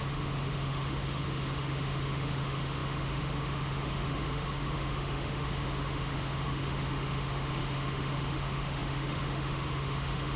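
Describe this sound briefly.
Helicopter in flight: a steady, loud drone of turbine and rotor noise with a strong low hum that does not change.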